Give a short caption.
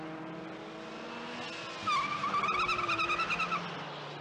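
Tyres squealing and skidding hard as a car, a first-generation Toyota Soarer among them, is driven flat out, with the engine revving high.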